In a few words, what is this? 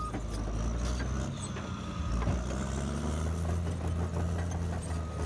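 bulldozer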